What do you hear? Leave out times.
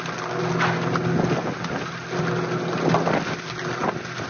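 Water rushing and hissing steadily as a pole-and-line tuna boat sprays the sea, over a steady hum from the boat's engine. Irregular knocks and slaps come from skipjack tuna being swung aboard onto the deck.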